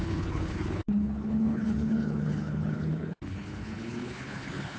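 Car engine and exhaust note as a car drives past, its pitch sliding up and down, with a strong steady low drone for a couple of seconds in the middle. The sound drops out abruptly for an instant twice, about a second in and again past the middle.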